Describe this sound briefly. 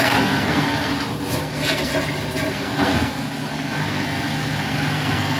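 Beko WTK104121W washing machine's drain pump switching on suddenly and running with a steady hum over rushing water as the drum empties.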